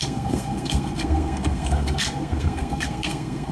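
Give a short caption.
Irregular light clicks, taps and rustles of vinyl decal sheets and their paper backing being handled, shifted and laid down on a painted wooden toilet seat lid, over a steady low hum.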